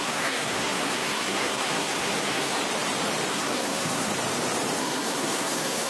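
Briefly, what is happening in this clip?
Steady, even rush of ocean surf breaking on the shore.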